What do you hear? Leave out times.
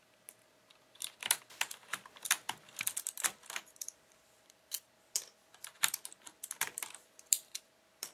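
Plastic keycaps being pulled off the Cherry MX switches of a CM Storm Quickfire TK mechanical keyboard with a plastic keycap puller. Irregular sharp clicks and clacks, some single and some in quick clusters, as the caps snap free.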